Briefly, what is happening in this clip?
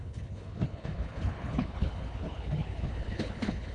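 Diesel locomotives hauling passenger coaches past on jointed track: a deep engine rumble with the wheels clicking over rail joints.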